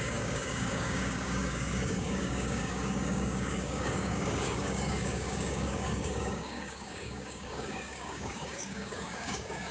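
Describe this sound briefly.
Truck engine heard from inside the cab while driving with a load of fill soil.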